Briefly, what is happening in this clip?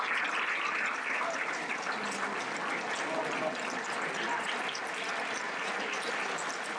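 Sustained applause from a theatre audience, with the cast on stage clapping along; it breaks out at once and holds steady throughout.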